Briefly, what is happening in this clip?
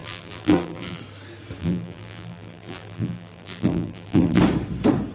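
White kitchen wall cabinet knocking and bumping against the wall as it is lifted and worked onto its hanging brackets: a long run of irregular knocks and thumps.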